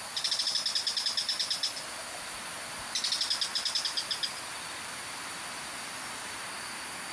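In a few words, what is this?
animal call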